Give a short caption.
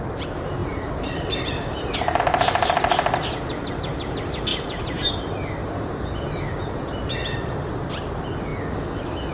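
Hairy woodpecker drumming on a dead tree trunk.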